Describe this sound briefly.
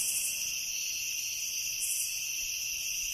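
Crickets chirping in a steady night chorus.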